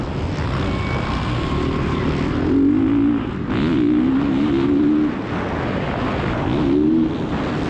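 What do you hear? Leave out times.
Motocross bike engine heard on board at race pace, revving up and easing off several times as the rider works the throttle over the track, with wind on the microphone.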